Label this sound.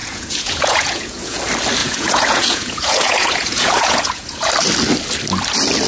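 lapping waves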